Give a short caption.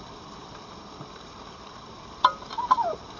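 Red foxes feeding at dishes on gravel.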